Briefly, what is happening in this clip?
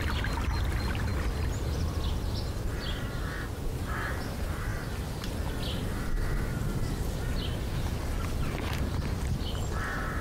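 Garden ambience.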